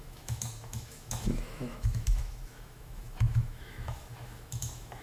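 Scattered, uneven clicks and taps from a computer keyboard and mouse, some with a dull knock on the desk.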